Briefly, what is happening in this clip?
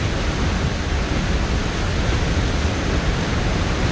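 Huka Falls on the Waikato River: a large volume of white water rushing out of a narrow volcanic rock ravine and over the falls. A steady, loud rush of water.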